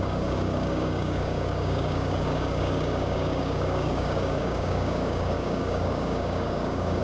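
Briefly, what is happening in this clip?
Mud Buddy surface-drive mud motor running steadily under load, pushing the boat at speed. A loud, even engine drone with a slow regular beating, over the rushing hiss of the prop's spray.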